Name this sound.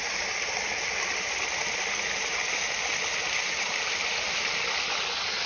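water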